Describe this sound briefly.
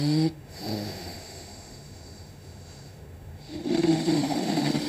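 English bulldog snoring in its sleep.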